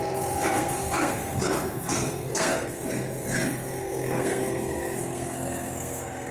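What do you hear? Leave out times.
Steady machinery hum with metal knocks.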